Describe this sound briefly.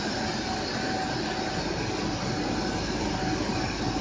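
Steady running noise of factory machinery.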